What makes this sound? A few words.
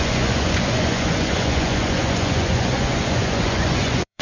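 fountain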